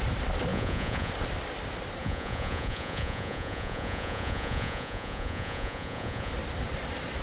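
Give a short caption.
Torrential rain pouring steadily onto the pavement and roofs in a thunderstorm.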